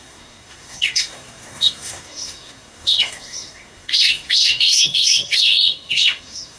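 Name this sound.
bird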